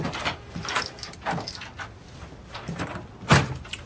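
A scattered series of short knocks, clicks and rustles from a person moving about and handling things in a small room. The loudest knock comes about three and a half seconds in.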